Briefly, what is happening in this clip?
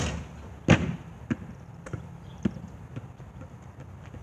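A basketball hitting and bouncing on an outdoor court.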